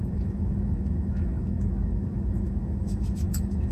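Low steady hum of a car cabin, with a few faint clicks near the end as a lidded paper coffee cup is handled and sipped.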